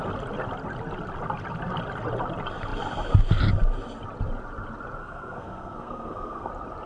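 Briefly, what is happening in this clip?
Muffled underwater sound on a scuba dive: a steady rush of water.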